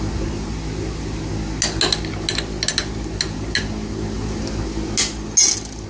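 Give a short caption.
Metal teaspoon clinking against the inside of a ceramic mug while stirring tea.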